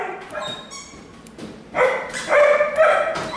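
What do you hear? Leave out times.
Lagotto Romagnolo crying out in three bouts of high-pitched, wavering cries, in protest at having hair plucked from its ear canal.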